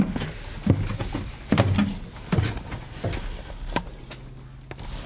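Footsteps going down wooden stairs: a run of heavy, uneven steps roughly every half second to a second.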